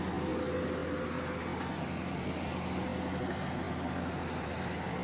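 Excavator's diesel engine running steadily, a constant low hum.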